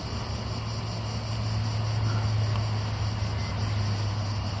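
Steady outdoor background: a constant low hum with a high, steady insect drone and a light hiss above it.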